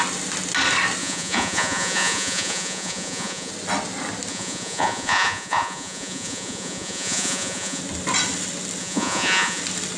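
Metal ladle stirring and scraping onions and spice powders frying in a black wok: irregular scraping strokes over a steady sizzle, the loudest stroke about five seconds in.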